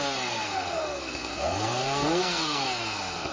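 Two-stroke chainsaw engine revved up twice, each rev rising and falling back, then dropping to idle near the end.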